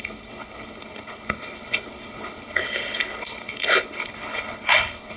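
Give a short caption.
Close-miked eating sounds.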